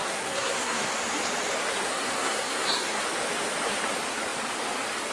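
Mountain stream running over rocks: a steady rush of water, with a brief high chirp about two and a half seconds in.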